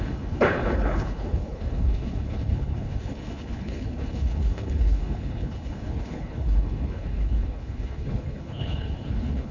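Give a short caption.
City street ambience: a steady low rumble of road traffic with passers-by in the background.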